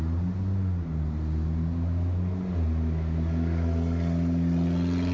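A motor vehicle engine running steadily with a low hum, its pitch shifting slightly a couple of times.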